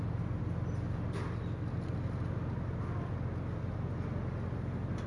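Steady low rumbling noise, with a light click about a second in and another near the end.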